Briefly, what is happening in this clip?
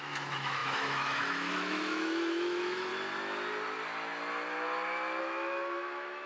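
Single-seater hillclimb racing car accelerating hard uphill past the listener, its engine note rising steadily in pitch as it pulls away.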